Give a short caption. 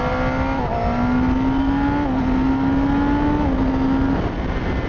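Kawasaki Ninja ZX-10R's inline-four engine running under way, its note rising and falling slowly as the bike speeds up and eases off. A steady rushing noise runs underneath.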